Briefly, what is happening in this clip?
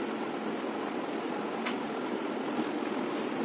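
Steady background hum, like a running machine.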